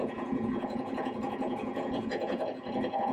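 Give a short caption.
Wood lathe running with a black walnut blank spinning on it, while a round carbide-insert turning tool scrapes and cuts the wood, a steady motor hum under an uneven scratching.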